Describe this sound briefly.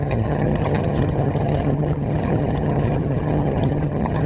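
Steady low rumble of wind buffeting the microphone of an action camera mounted on a moving road bike, mixed with tyre noise on asphalt.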